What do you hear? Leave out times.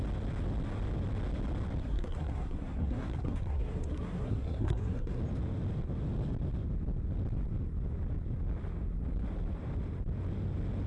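Loud, steady rush of wind on the microphone over the low hum of a vehicle's engine cruising along a road.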